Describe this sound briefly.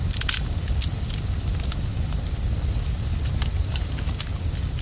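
Campfire crackling, with scattered sharp pops over a low steady rumble.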